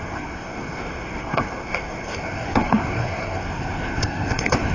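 Handling noise from a plastic light-up makeup mirror: a few sharp clicks and taps as it is held and turned, most of them bunched near the end, over a steady low hum.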